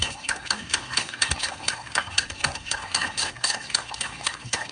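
Wire whisk beating a thin sauce in a glass bowl, its wires clicking against the glass in a rapid, even rhythm of about six strokes a second.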